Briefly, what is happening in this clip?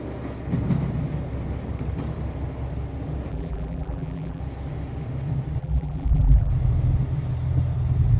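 JR Shikoku 2000 series diesel multiple unit moving off under power.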